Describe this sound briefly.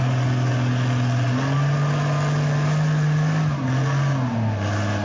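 Farm pulling tractor's engine running at steady high revs.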